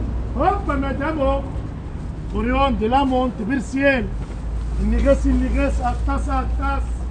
Père-Lachaise, Paris, France - Pere-Lachaise Market at Ménilmontant
Pere-Lachaise Market
Bd de Menilmontant, between rue des Panoyaux and rue des Cendriers.
Tuesday, Friday, 7 a.m. to 2.30 p.m.
Zoom H4n
8 August, 10:30